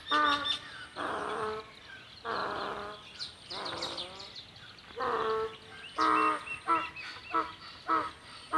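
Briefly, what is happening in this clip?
Crows cawing over and over, a dozen or so short, harsh calls with a few longer, rougher ones among them, while small birds chirp faintly in the background.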